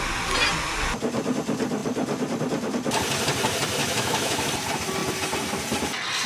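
Vertical-boiler cogwheel steam locomotive hissing steam and running with a fast mechanical clatter. The sound changes abruptly a few times, as from separate cut-together shots.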